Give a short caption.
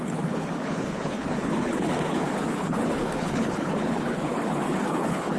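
Choppy sea water washing and slapping around a sea kayak's hull, with wind buffeting the microphone.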